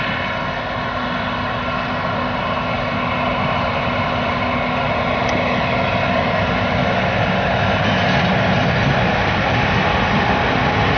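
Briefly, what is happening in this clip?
Electric freight locomotive, a Romanian 060-EA (LE 5100 kW) class, running under power on its approach. It makes a steady drone with a stack of whining tones over a low rumble, growing steadily louder as it comes closer.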